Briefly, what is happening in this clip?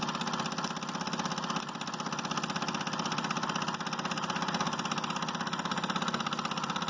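Mamod toy live-steam traction engine running steadily, its single oscillating cylinder driving a model workshop's line shaft and grinding wheel by a belt.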